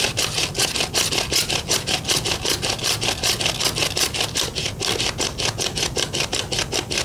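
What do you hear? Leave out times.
Ratcheting of an Arista Premium plastic 35mm developing reel: its two halves are twisted back and forth, clicking in a quick, steady run, as the ball bearings grip the film and walk it into the spiral.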